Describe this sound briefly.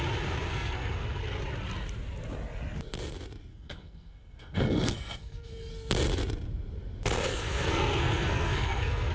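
Rockets launching from a multiple rocket launcher.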